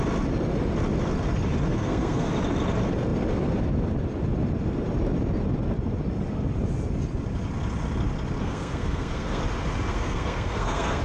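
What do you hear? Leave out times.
Semi-truck's diesel engine running as the tractor-trailer maneuvers slowly in reverse.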